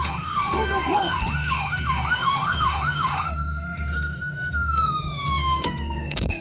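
Police car sirens: one on a fast warbling yelp that stops about halfway through, and another on a slower wail that rises and then falls away. A low vehicle rumble runs beneath them, and a few sharp knocks come near the end.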